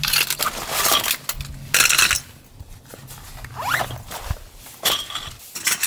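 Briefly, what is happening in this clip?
Tent fabric and camping gear being handled in irregular bursts of rustling, with zips drawn and small clicks in between.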